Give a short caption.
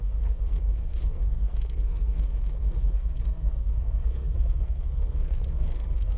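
Opel Kadett C GT/E's four-cylinder engine running low and steady while driving, heard from inside the cabin, with a constant deep rumble and faint tyre noise over cobblestones.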